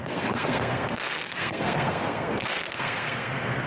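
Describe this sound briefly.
Consumer firework cakes firing, the three 6-shot tubes of a Black Cat Picnic Pack.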